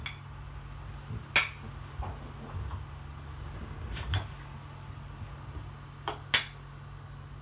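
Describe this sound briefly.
A spoon clinking and knocking against a glass bowl in about a dozen sharp, irregular taps as food is scooped out of it.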